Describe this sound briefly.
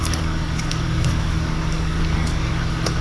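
Small clicks and taps of hard plastic RC buggy suspension arms and a small hand driver being handled and worked, scattered and irregular.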